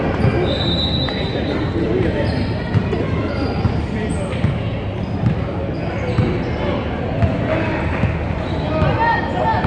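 A basketball being dribbled on a hardwood gym floor, its bounces echoing in a large hall, over the indistinct chatter of voices.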